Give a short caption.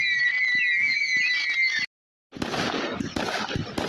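Aerial fireworks.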